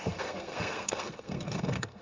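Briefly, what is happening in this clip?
Scattered plastic clicks and knocks, with some rustling, as hands work the plastic housing and trim around a car battery.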